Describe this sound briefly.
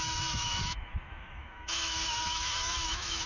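Handheld power drill running in four long bursts with short pauses between, a steady motor whine with a scratchy hiss over it.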